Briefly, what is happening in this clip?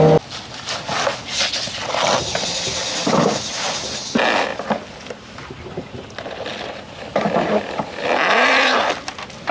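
Kubota mini excavator running steadily with its engine and hydraulics, a loud even drone with a few held tones.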